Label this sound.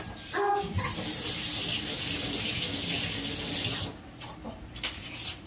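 water tap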